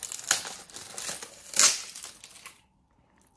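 Plastic film wrapper of a convenience-store triangle rice ball crinkling as it is handled, with two louder crackles about a half and one and a half seconds in, stopping about two and a half seconds in.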